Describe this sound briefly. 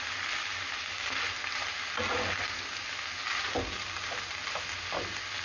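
Buckwheat with meat and carrots sizzling in a frying pan. A metal spoon stirs it, clinking against the pan many times.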